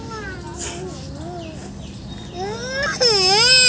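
A small boy's high-pitched voice: soft gliding sounds, then from about three seconds in a louder, drawn-out, wavering squeal.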